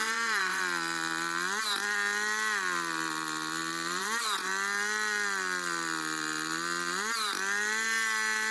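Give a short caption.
Stihl two-stroke chainsaw at full throttle, ripping lengthwise along a log in freehand milling.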